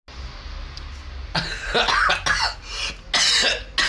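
A person's voice in about six short, loud bursts of coughing or cough-like sounds, starting about one and a half seconds in. Before them there is a low rumble.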